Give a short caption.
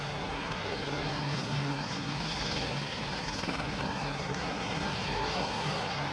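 Boeing AH-64D Apache helicopter running steadily on the ground with both General Electric T700 turboshaft engines going and the rotor turning, in the ground run before take-off.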